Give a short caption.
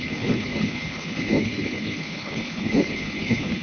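A few faint handling clicks.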